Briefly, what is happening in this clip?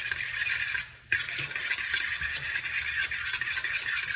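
Fork whisking raw eggs in a bowl: a fast, steady clicking and scraping of the tines against the bowl.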